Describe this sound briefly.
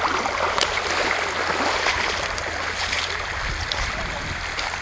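Shallow river water running steadily over a stony bed.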